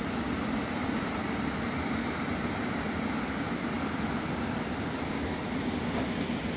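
Steady outdoor rushing noise with a low rumble, unbroken and even in level throughout.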